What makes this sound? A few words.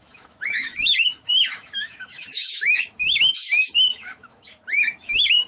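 cockatiel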